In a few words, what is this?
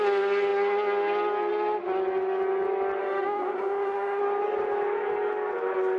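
motorcycle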